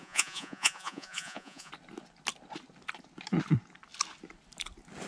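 A person biting and chewing a crunchy snack taken from a jar: a string of sharp, separate crunches, with a brief voiced sound about three and a half seconds in.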